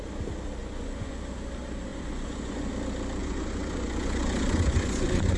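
VW 1.9 TDI four-cylinder turbodiesel idling steadily, just after a new EGR valve was fitted and the P0401 fault code cleared. It grows louder near the end.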